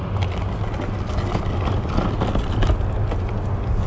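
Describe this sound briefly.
Okai ES400A electric scooter riding over a packed-dirt track: a steady low rumble from the tyres on the dirt.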